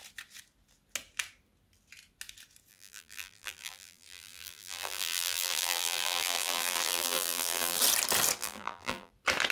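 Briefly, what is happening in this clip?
Beads pattering out of a plastic piping bag into a wet glue mixture.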